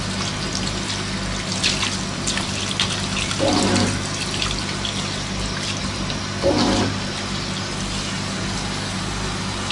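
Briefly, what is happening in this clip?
Water running from a hand-held shower over a wet dog standing in a bathtub, a steady spray.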